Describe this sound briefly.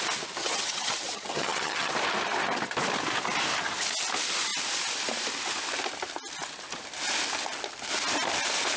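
Digging through trash in a dumpster: cardboard and plastic packaging rustling and crunching in repeated louder bursts, with scattered clicks and knocks.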